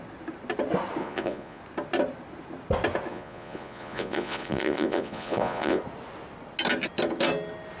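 Irregular metal clicks, taps and clanks from a S'more Magic Stove stainless-steel wood stove being put together by hand as its wooden door handle is fitted and a steel top plate is set in place. The loudest knock, near the end, rings briefly.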